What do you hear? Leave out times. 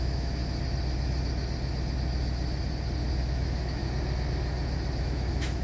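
Wirtgen W1900 cold milling machine's diesel engine running steadily at idle, a constant low hum.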